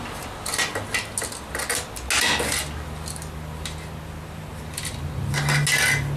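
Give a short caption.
Screwdriver and small screws clicking and clinking against a metal radio housing and a glass tabletop during disassembly, in scattered sharp strokes.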